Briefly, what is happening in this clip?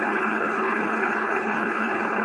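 Palstar R30A shortwave receiver in upper sideband on the 20 m band giving out steady static hiss, cut off above about 3 kHz and below about 200 Hz, with faint steady tones in the noise and no voice.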